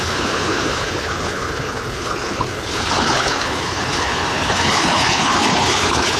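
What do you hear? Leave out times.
Small waves washing onto a sandy beach from a calm sea.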